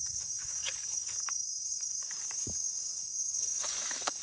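A steady high-pitched insect chorus, with scattered crackles and rustles of dry leaves as mushrooms are picked from the leaf litter.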